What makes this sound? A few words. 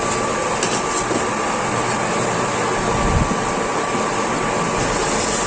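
boiling water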